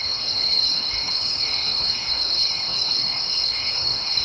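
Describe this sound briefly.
Crickets chirping at night.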